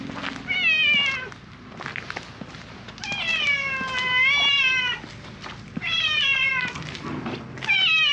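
Mackerel tabby cat meowing loudly and insistently, four meows, the second one long and drawn out, each falling in pitch at its end.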